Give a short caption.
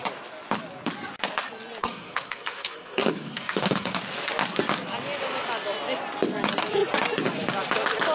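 Blank gunfire at a battle reenactment: ragged, scattered rifle shots throughout.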